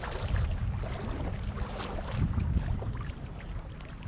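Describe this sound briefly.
Lake water splashing and sloshing close around a camera held at the surface as a person wades through shallow water, with many small droplet splashes over a steady low rumble.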